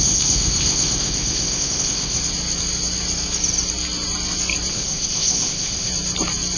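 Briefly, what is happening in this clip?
Night insect chorus of crickets, a steady high-pitched trilling that pulses fast and evenly.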